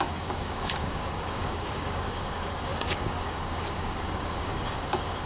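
Sharp ticks of a handheld sonic device's tip touching a toy ukulele's body, five at uneven spacing, over a faint steady hum.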